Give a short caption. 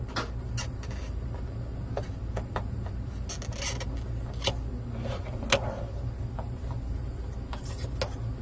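Soldering iron tip working on a circuit board's solder joints while a control is desoldered: scattered faint clicks and short scrapes over a low steady hum.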